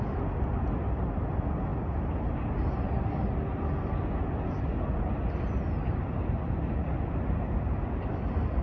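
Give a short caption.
Steady low outdoor rumble of background noise.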